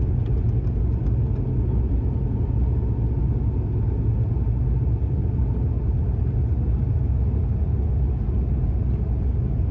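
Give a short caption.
Cabin noise of an ATR twin-turboprop airliner rolling along the runway after touchdown: a loud, steady low rumble of engines, propellers and wheels.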